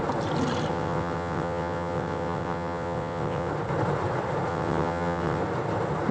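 Steady rain on a car's body, heard from inside the car as an even hiss, with a short brighter hiss about half a second in.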